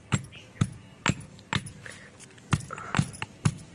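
Stone pestle pounding garlic cloves in a stone mortar: a steady sharp knock about twice a second, with a short pause about halfway through.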